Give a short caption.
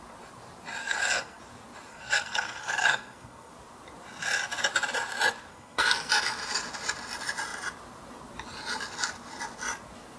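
Carving gouge cutting walnut by hand.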